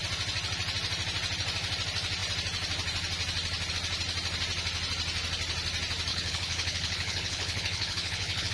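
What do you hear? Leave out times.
Sawmill bandsaw running steadily, a low mechanical hum with rapid fine pulsing throughout.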